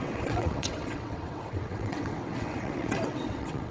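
Tennis serve: a sharp, loud racket-on-ball strike about half a second in, then fainter ball hits and bounces, one clearer about three seconds in.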